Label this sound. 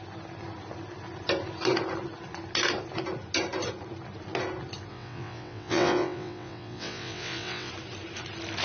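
ladle and pot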